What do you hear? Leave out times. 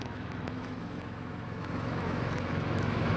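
ATV engine running while under way on a gravel trail.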